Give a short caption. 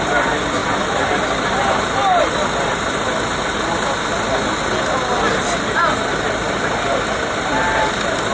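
Open-air ambient sound of a rugby pitch: a steady background rumble with a few scattered, distant shouts and calls from players.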